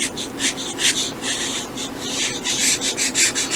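Pencil scratching faintly on sketchbook paper in quick, short shading strokes, a few a second, as tone and a core shadow are laid into a figure drawing.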